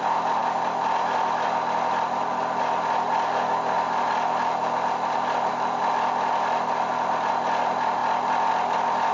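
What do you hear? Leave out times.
Face mill on a milling machine cutting across a metal block: a steady mid-pitched machining drone.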